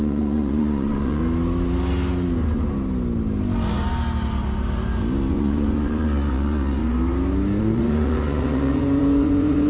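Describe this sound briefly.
Turbocharged side-by-side UTV engine heard from onboard while driving: it holds steady revs, eases off with a slowly falling pitch, holds again.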